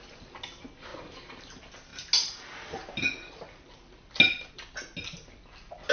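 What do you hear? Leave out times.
Metal forks clinking against ceramic dinner plates.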